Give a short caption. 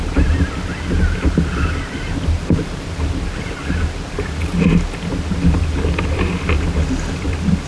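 A Hobie Outback kayak's hull slapping through choppy water, with wind buffeting the microphone and irregular knocks and splashes against the hull.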